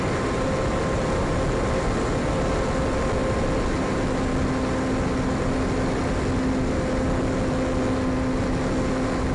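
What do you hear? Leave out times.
Onboard sound of an RC airplane in flight: its motor and propeller running at a steady pitch, under heavy wind rush on the onboard camera's microphone.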